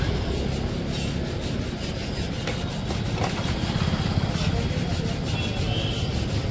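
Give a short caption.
A motor vehicle engine idling steadily, a low pulsing rumble.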